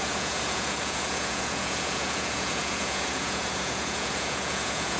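Diesel engines of a wheel loader and a tractor running as the loader dumps a bucket of feed into a mixer wagon: a steady low pulsing engine drone under a broad, even rushing noise.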